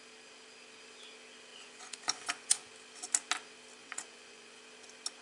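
Light, irregular clicks and taps as fingers handle a small FPV video transmitter board and its wires, turning it over on a wooden surface. They begin about one and a half seconds in, over a faint steady hum.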